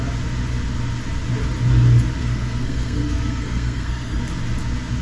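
Steady low rumble and hum of room noise, swelling briefly about one and a half seconds in.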